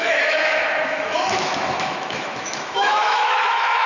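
Futsal players and onlookers shouting in an echoing indoor sports hall, with the ball being kicked on the court. About three seconds in a loud, long shout goes up as a goal is scored.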